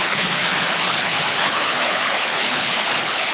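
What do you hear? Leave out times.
Water from a simulated flash-flood display pouring down an artificial rock cliff and splashing into the pool below: a steady, unbroken rushing hiss.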